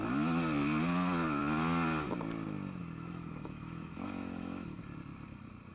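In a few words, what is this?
dirt bike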